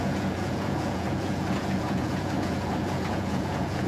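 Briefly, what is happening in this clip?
Belt-driven flour mill machinery running.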